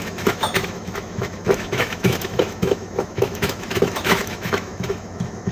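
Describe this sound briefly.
Pomegranate seeds being crushed by hand inside a sealed plastic zipper bag, pressing out their juice: a dense run of small crackles and pops with the plastic crinkling.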